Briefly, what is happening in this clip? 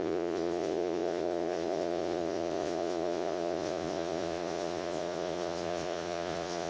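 O-gauge model freight trains running on the track: a steady rolling hum of wheels and motors with light ticking over the rails.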